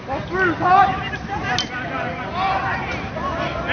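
Distant shouts and calls of lacrosse players on the field over a steady outdoor background, with one sharp click near the middle.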